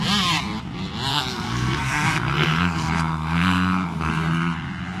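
Motocross dirt bikes racing, several engines revving up and down in pitch as the riders work through the track.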